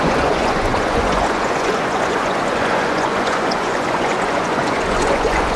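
River water flowing past a stony bank: a steady, even rushing hiss.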